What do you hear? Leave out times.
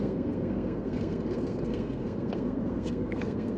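Steady low hum inside a car's cabin, with scattered rustles, scrapes and clicks of cardboard takeout boxes, paper wrappers and plastic forks as people eat.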